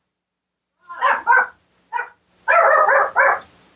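A dog barking in short barks about a second in: a pair, a single small one, then a quick run of three.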